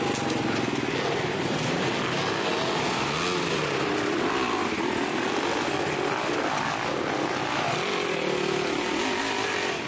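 Enduro motorcycle engines revving up and down under load as the bikes climb a steep dirt hill, the pitch rising and falling with the throttle.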